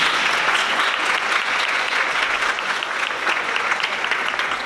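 Audience applauding in a hall, a steady wash of clapping with individual sharp claps from someone close by standing out.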